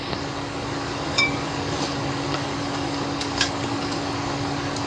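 Cashew pieces being roasted and stirred with a spatula in a metal kadhai, giving a few light clicks and scrapes against the pan over a steady hum.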